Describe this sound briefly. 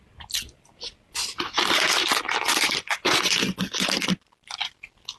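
Close-miked chewing of a flaky egg yolk pastry (dan huang su), with soft crunches and small sharp mouth clicks.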